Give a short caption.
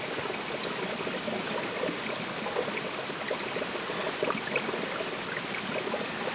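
Filtered water trickling steadily into a plastic water bottle from a squeezed Hydrapak bladder through a Katadyn filter.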